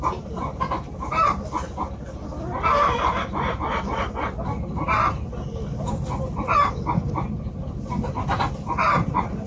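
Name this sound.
chicken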